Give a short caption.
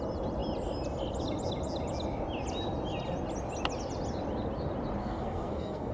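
Songbirds chirping and singing over a steady low rumble from a distant freight train rolling away.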